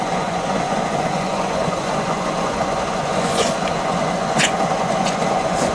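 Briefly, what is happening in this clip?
Shabu-shabu broth simmering steadily in a hot pot on its burner, a continuous low rumble, with scattered light clicks of chopsticks against bowl and pot and small eating sounds.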